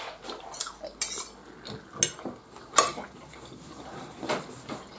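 Knife and fork clinking and scraping on china plates as meat is cut, a string of separate sharp clicks with the loudest about three seconds in.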